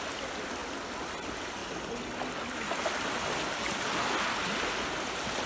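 Small waves breaking and washing up the shore close by, a steady rush of surf.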